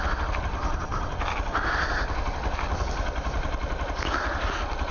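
Hero Xpulse 200 motorcycle's single-cylinder engine running at low speed with a steady low rumble, with no change in pitch, as the bike rolls slowly.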